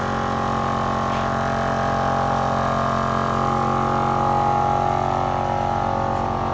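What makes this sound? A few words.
motor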